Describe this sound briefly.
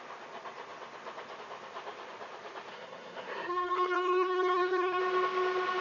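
Steam locomotive pulling away, its working sound growing slowly louder.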